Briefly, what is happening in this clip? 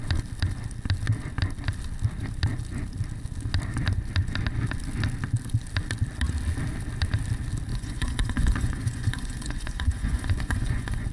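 Telemark skis running fast through bumpy fresh snow: a steady hiss of snow under the skis, broken by many sharp knocks and clicks as they hit the lumps.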